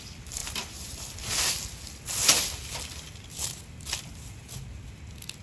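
Soft, scattered rustles and crackles, like dry leaves or handling, over a low rumble of wind on the microphone.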